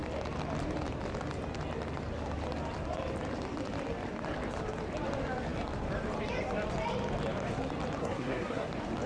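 Busy pedestrian street: indistinct chatter of passers-by and footsteps on wet paving stones, with a low steady hum through the first half.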